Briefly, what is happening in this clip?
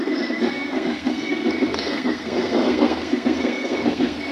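Vehicle moving along a highway: steady, rough engine and road noise with air rushing past the microphone.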